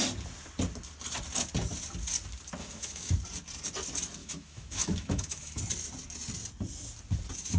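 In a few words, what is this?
drill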